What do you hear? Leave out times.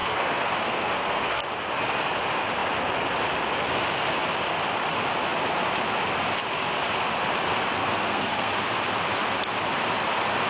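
Loud, steady rush of wind across the microphone of a moving motor scooter, with the scooter's running noise mixed in.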